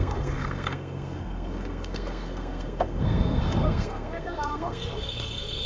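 Motorcycle engine idling, low and steady, with faint voices talking in the background around the middle.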